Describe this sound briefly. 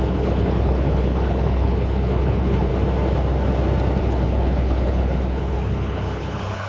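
Claas Lexion combine harvester running while it unloads grain through its auger into a chaser bin.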